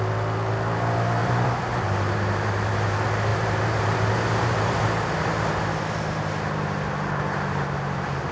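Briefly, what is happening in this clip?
Bullit Bluroc 125's 125cc single-cylinder engine running while the motorcycle is ridden, with wind and road noise.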